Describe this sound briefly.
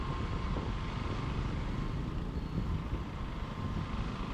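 Motorcycle riding through town traffic: wind rumbling on the microphone over the bike's engine and the sound of passing vehicles, steady throughout.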